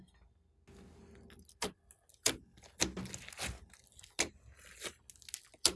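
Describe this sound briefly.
Glossy slime mixed with foam beads being squeezed and kneaded by hand.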